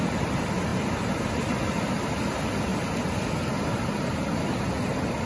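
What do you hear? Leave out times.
Ocean surf: a steady, deep rush of waves breaking offshore, with shallow water washing across the sand and around the rocks.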